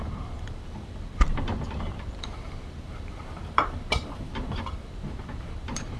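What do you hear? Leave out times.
Light, irregular metal clicks and scrapes of a steel packing tool pushing greased rope packing into the packing bore of a high-pressure hot tapping machine.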